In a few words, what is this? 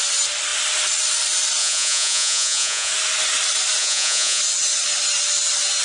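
angle grinder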